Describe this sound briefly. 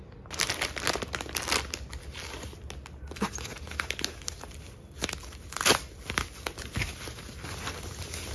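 Clear plastic snack packaging crinkling and rustling as it is handled by hand.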